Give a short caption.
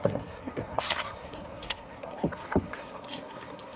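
Wooden single-blade canoe paddle stroking through lake water beside the hull: repeated irregular splashes and drips with a few sharp knocks, over a steady background hiss of water and wind.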